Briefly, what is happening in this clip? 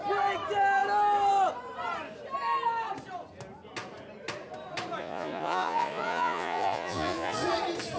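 A crowd of fight spectators and cornermen shouting and cheering, many voices overlapping over steady crowd chatter.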